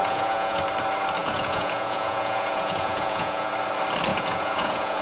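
Electric hand mixer running at a steady speed, its beaters creaming butter, sugar and eggs in a stainless steel bowl, with a steady motor whine; it switches off abruptly near the end.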